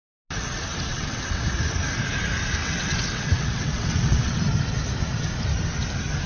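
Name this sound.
running water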